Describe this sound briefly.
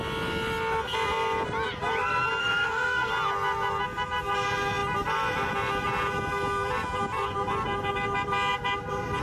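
Many car horns honking at once, long overlapping blasts that keep going, over the low rumble of idling and slow-moving traffic.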